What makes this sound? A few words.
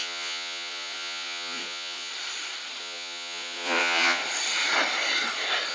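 surf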